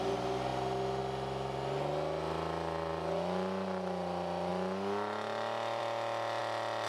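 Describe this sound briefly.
1999 Pontiac Firebird's 3.8-litre V6 revving in neutral through a stock 2000 Trans Am WS6 muffler, with a raspy exhaust note.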